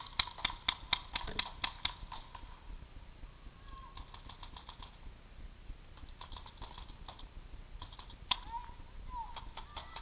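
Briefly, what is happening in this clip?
Paintball markers firing.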